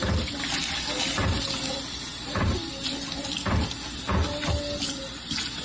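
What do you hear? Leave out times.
Water running from a tap into a stainless steel sink while a wet polyester shirt is scrubbed and wrung by hand in soapy water.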